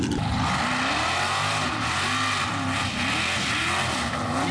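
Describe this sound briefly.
Mud truck engine revving hard.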